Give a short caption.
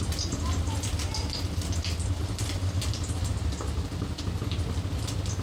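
Egg-dipped bread slice frying in oil in a pan: scattered crackles and pops of spitting oil over a low steady hum.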